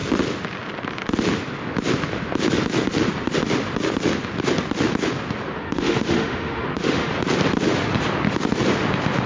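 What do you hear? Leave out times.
Aerial fireworks going off.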